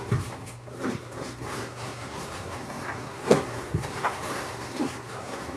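Folded softbox being pushed into its fabric transport bag: rustling fabric with scattered soft knocks, the sharpest about three and a half seconds in.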